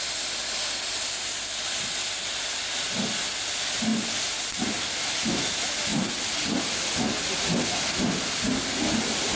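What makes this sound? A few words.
steam locomotive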